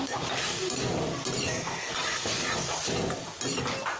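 Steel ladle scraping and clinking around a stainless steel pan in irregular strokes, stirring a sizzling fiddlehead fern and potato curry.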